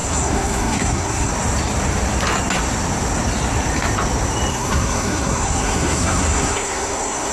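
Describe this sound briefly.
Crickets chirping steadily and faintly in a garden, over a low outdoor rumble.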